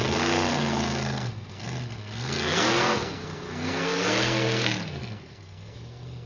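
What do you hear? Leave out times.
Monster truck engine revving hard, its pitch rising and falling over and over as the throttle is worked.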